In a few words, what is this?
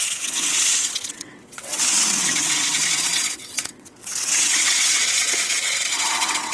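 BBs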